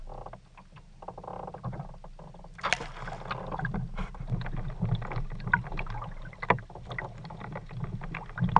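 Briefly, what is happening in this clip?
Handling noise on a fishing kayak.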